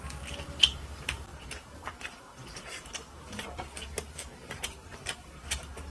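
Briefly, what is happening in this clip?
Eating sounds of two people eating chicken pulao with their hands: irregular chewing and mouth clicks, and fingers working through rice and chicken on the plates, over a low steady hum.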